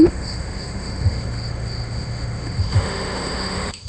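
Insects chirping in a steady repeating pulse over a continuous high-pitched drone. The end of a woman's short laugh comes just after the start and is the loudest sound.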